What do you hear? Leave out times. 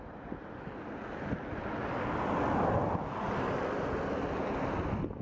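2TE116 twin-section diesel locomotive rumbling as it moves slowly along the track.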